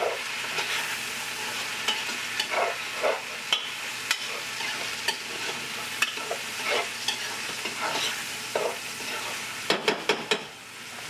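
Sweet onion, green bell pepper, green onions and bacon hog jowls sizzling as they fry in a pot, cooking until the onions turn translucent. A spoon scrapes and stirs through them about once a second, and a few quick sharp clicks come near the end.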